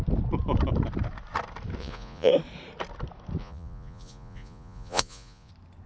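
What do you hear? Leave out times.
Golf clubs striking balls off the tee.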